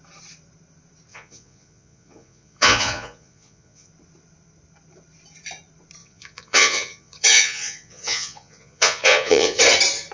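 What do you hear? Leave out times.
A steel ladle clanking and scraping against a stainless-steel pan while stirring kadhi.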